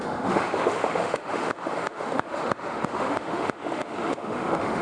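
Audience applauding, a dense patter of many hands clapping with a few sharper claps standing out, tapering off near the end.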